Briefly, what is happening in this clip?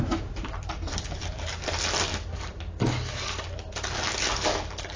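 Foil trading-card packs crinkling and tearing open while cards are handled, with scattered clicks and a few sharper knocks of cards or packs against the desk.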